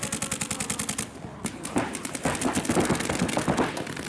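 Paintball markers firing rapid strings of shots, with a short break a little over a second in.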